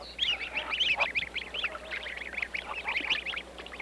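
A brood of greylag goslings peeping without pause: short, high-pitched contact calls, several a second, with a few lower calls mixed in. It is the constant chattering by which the young and their parents learn each other's voices.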